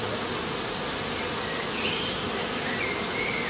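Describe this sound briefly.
Steady hum of a mass of honey bees buzzing, with faint short high chirps now and then.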